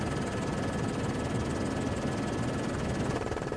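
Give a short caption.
Storm wind buffeting the microphone over heavy seas breaking and churning, in a run of clips that cut abruptly from one to the next.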